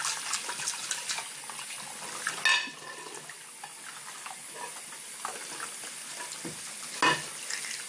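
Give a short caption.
Kitchen tap running into a sink while dishes are washed by hand: water splashing over a stainless steel pot and plates as they are scrubbed and rinsed.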